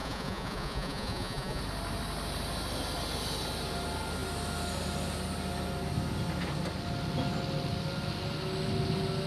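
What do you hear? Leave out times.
Diesel engine of a Hitachi amphibious excavator running steadily.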